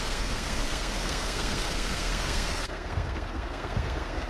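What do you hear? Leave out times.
Tropical-storm wind and rain with breaking surf: a steady rush of noise, with wind buffeting the microphone, that shifts abruptly several times as the scene changes.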